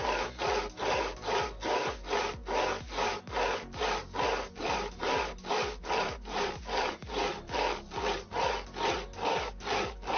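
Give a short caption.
Overmont pocket hand chainsaw, a toothed chain pulled back and forth by its two strap handles, cutting through a log.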